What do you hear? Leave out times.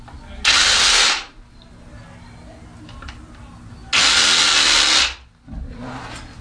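Ryobi cordless one-handed reciprocating saw cutting through a thin tree branch.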